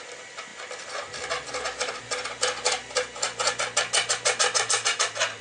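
Threaded bolt of a plastic knob being twisted by hand into the end of a thin aluminium tube. Its threads grind against the metal in a run of quick scraping clicks, about five a second, that grows louder and stops near the end.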